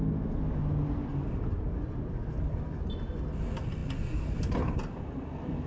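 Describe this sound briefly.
Wind and road rumble on the camera microphone while riding through the street.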